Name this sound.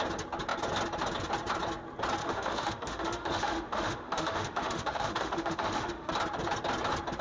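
diesel engine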